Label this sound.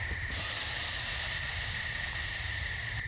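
campfire steam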